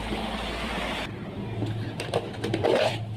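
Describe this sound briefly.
Plastic food container handled and its lid pulled off: a click.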